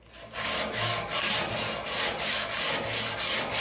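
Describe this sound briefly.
A hand-held abrasive pad scrubbing rapidly back and forth over the steel blade of a billhook, cleaning the residue off the freshly acid-etched surface. The rubbing strokes are steady and fast, easing off for a moment a few times.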